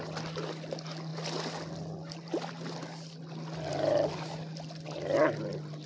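Shallow lake water splashing and sloshing as a person wades through it, over a steady low hum. Two short, louder pitched sounds break through, about four seconds in and again about a second and a half later.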